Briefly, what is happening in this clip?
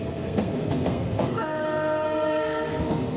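Passenger train coaches rolling past, their wheels clacking over rail joints in a steady run of clicks.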